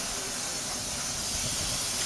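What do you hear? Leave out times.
Small narrow-gauge diesel locomotive running slowly past with its open passenger cars: steady engine running.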